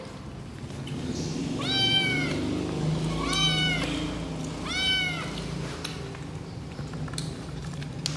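Kitten meowing three times, each meow a short call that rises and falls in pitch, spaced about a second and a half apart.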